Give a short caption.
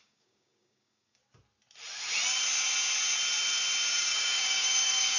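Cordless drill running steadily as a 10 mm metal twist bit bores into a wooden deck piece.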